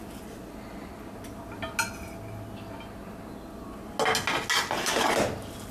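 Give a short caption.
A metal utensil clinking and scraping against cookware.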